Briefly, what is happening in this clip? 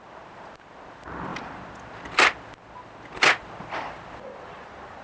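Three sharp, loud clicks.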